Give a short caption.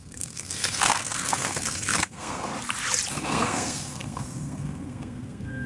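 Lumps of sand-and-cement crumbled by hand over a basin of water: crunching, with grit trickling and pattering into the water. It comes in spells with a couple of quieter lulls and a few sharp clicks.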